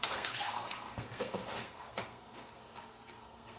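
A dog crunching a piece of carrot, its training reward: two loud, crisp crunches in quick succession, then a few softer chews.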